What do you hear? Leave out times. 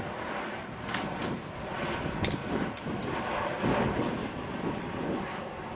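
Large bus engine running at idle: a steady rumble that swells and eases.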